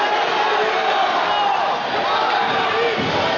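Arena crowd noise: a steady hubbub with scattered shouted voices from around the cage.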